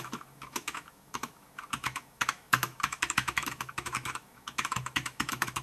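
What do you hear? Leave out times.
Fast, continuous typing on a Keychron K4 keyboard with optical red switches: a dense run of keystroke clicks with a few short breaks.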